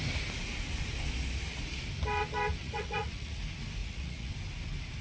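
Steady road and engine rumble heard from inside a moving car, with a car horn tooting four short times in two quick pairs about two seconds in.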